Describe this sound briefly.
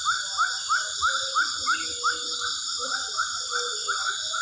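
Dusk chorus of calling animals.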